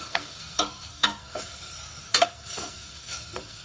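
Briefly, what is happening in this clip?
Soy-and-garlic-marinated pork sizzling as it browns in a stainless steel pot.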